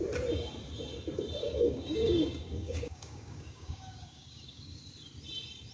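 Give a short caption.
Feral rock pigeons cooing as the flock crowds in to feed.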